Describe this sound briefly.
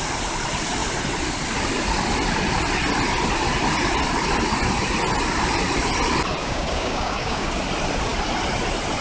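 Large waterfall in heavy flow heard at close range: a loud, steady rush of falling and churning water.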